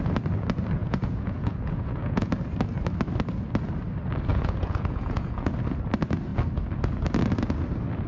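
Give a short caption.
A fireworks display going off in a dense, unbroken barrage of bangs and crackles, many shells bursting in quick succession.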